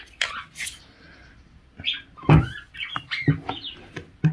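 Light clicks and taps of a steel drill bit being handled at the chuck of a rotary hammer, with one sharper knock about two and a half seconds in. Short, faint, high chirps come and go between them.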